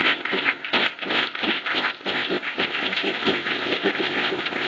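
Many hands clapping in a quick, uneven beat, merging about three seconds in into continuous crowd applause.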